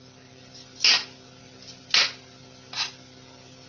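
Kitchen knife slicing peel off a raw taro corm: three short, sharp cuts about a second apart, the last one fainter.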